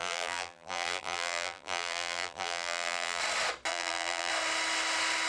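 Cordless drill with a small bit spinning into a small wooden crankbait section. It starts in quick short trigger pulses, then runs longer, the last run lasting about two seconds and stopping near the end.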